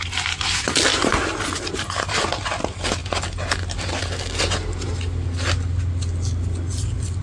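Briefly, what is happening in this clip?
Paper and card rustling and crinkling as a layered paper tab is handled and fitted onto the edge of a wallpaper journal page.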